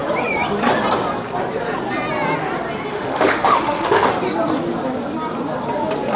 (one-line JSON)
{"title": "Le Bourg, Loubejac, France - Market, bells at 7 pm.", "date": "2022-08-18 18:58:00", "description": "Marché des producteurs, cloches de 19h00.\nTech Note : Sony PCM-M10 internal microphones.", "latitude": "44.59", "longitude": "1.09", "altitude": "269", "timezone": "Europe/Paris"}